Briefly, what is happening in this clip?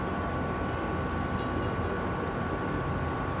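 Steady low rumble of city background noise, with two faint steady high tones above it.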